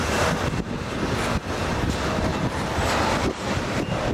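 Double-stack intermodal well cars loaded with containers rolling past on the rails: a steady, loud rolling noise of steel wheels on track with a few brief dips in loudness.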